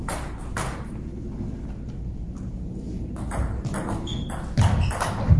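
Table tennis ball clicking: a couple of single taps near the start, then a quick rally from about halfway through, the ball pinging off paddles and table several times a second. A few low thumps come near the end.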